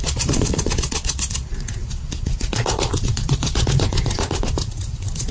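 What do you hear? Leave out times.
Sponge dabbing wet decoupage glue (Mod Podge) onto a small glass jar.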